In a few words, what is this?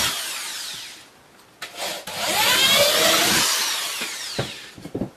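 cordless drill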